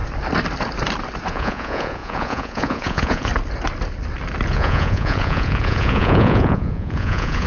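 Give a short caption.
Downhill mountain bike ridden fast down a rough dirt trail, heard from a bike- or helmet-mounted action camera: continuous wind buffeting on the microphone with tyres running over dirt and a steady run of knocks and rattles from the bike over bumps and roots.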